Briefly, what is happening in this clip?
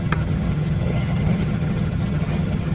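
Steady low machine hum throughout.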